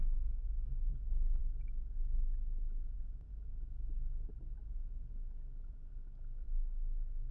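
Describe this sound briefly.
Muffled low rumble of water moving around an underwater camera housing, with scattered faint clicks and ticks.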